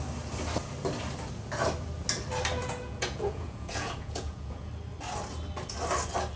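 Perforated steel ladle scraping and clinking against an aluminium kadai while stirring water into a thick masala gravy, in irregular strokes.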